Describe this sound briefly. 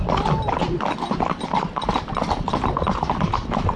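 Hooves of several ponies clip-clopping on a tarmac road, a continuous run of overlapping clops from a line of ponies walking one behind another.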